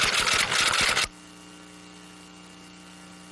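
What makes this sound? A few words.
clicks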